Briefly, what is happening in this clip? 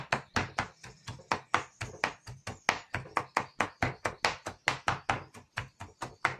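A kitchen knife rapidly chopping red onion fine on a plastic cutting board.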